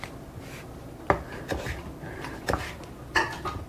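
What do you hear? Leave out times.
Kitchen knife slicing green onions on a plastic cutting board.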